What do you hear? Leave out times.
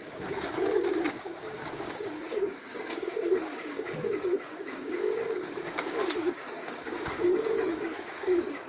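Domestic pigeons cooing continuously, several birds overlapping.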